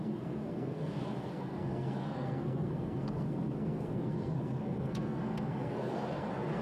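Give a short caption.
Car driving in traffic heard from inside the cabin: a steady rumble of engine and tyres on the road, growing slightly louder as the car gathers speed.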